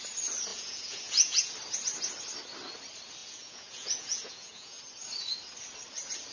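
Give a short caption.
Gouldian finches calling.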